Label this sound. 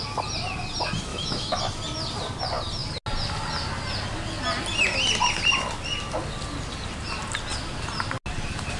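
chicken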